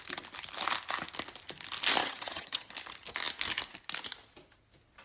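Plastic wrapper of a football card pack crinkling and tearing as it is ripped open and pulled off the cards, dense crackling that dies down about four seconds in to light rustles.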